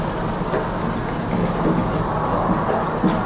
Vyžuonos, Lithuania, inside the rain pipe
Abandoned distillery. Microphones in the rain pipe.
Utenos rajono savivaldybė, Utenos apskritis, Lietuva, November 2020